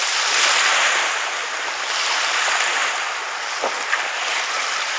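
Strong wind with choppy waves washing against the stony shore: a steady rushing noise that swells and eases.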